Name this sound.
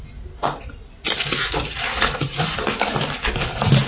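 chalk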